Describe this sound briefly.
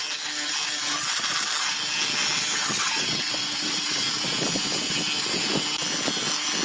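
Benchtop hollow-chisel mortiser running steadily, its auger bit and square chisel boring into a wooden block.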